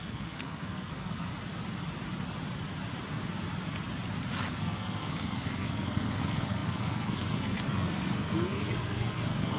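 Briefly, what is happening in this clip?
Outdoor ambience: a steady high-pitched drone.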